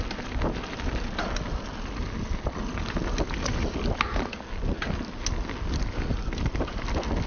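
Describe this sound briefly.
Wind rushing over the microphone, along with tyre noise and the clicks and knocks of a Giant Reign full-suspension mountain bike rolling down a dirt trail.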